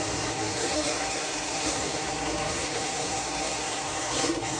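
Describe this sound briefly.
The Nikko Psycho Gyro's spinning gyroscope flywheel and motor, a steady whine of several tones that sounds like a small jet engine.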